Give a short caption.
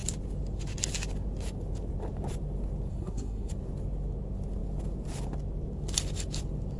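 Small cloth hand flags on thin plastic sticks being handled and separated, giving scattered short rustles and clicks over a steady low background hum.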